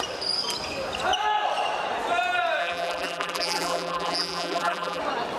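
Badminton doubles rally in a large hall: several sharp clicks of rackets striking the shuttlecock, and a few short squeals of court shoes on the floor about one and a half and two and a half seconds in.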